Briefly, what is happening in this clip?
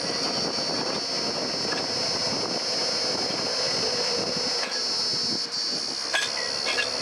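Truck-mounted borewell drilling rig running steadily as it drills, its drill rod turning in the hole, with a few sharp knocks along the way.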